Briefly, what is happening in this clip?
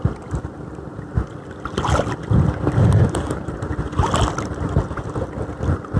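Bay water lapping and splashing irregularly against the hull of a small sailing dinghy under way, with wind buffeting the microphone.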